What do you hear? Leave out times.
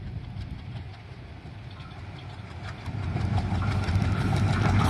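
ALCo WDM-3A diesel-electric locomotive with a 16-cylinder ALCo 251 engine approaching under power.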